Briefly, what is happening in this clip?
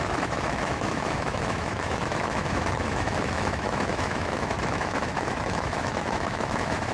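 Rain falling on the cotton duck canvas of a Kodiak Canvas Flex-Bow VX two-person tent, heard from inside: a steady, dense crackle of countless drop impacts.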